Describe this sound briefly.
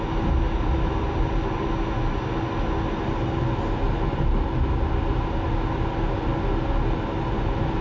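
Long-distance passenger train rolling along, heard from inside its rear carriage.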